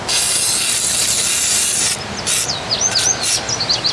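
WD-40 aerosol can spraying: one steady hiss of nearly two seconds, then two short squirts. Birds chirp faintly near the end.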